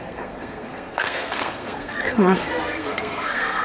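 Starter's pistol fired once about a second in, followed by a loud shout and spectators yelling and cheering as a sprint heat gets under way.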